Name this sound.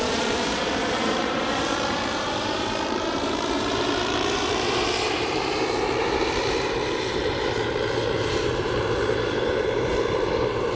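model airplane engines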